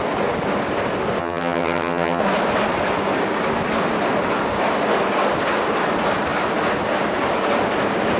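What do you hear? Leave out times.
Timber-bodied railway passenger carriage running at speed, the steady rumble and clickety-clack of its wheels on the rails heard from an open carriage window, partly inside a tunnel.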